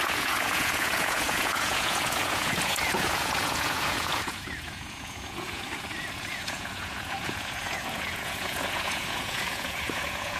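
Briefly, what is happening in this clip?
Masala-coated chicken frying in hot oil.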